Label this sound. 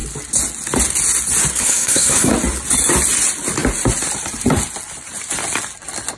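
plastic wrapping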